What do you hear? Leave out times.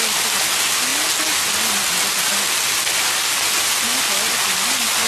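Steady rain ambience with a faint voice speaking quietly beneath it: the buried spoken affirmations of a subliminal track. A couple of brief clicks stand out from the hiss.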